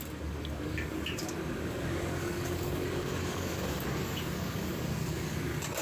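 Hot oil bubbling and sizzling in a street stall's tofu deep fryer over a steady rumble of street traffic, with a short clatter about six seconds in.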